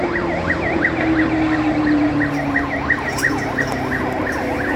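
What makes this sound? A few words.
ambulance siren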